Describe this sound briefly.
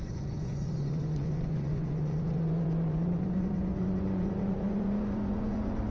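Car engine and road noise heard from inside the cabin while driving, loud. The engine note rises slowly as the car accelerates.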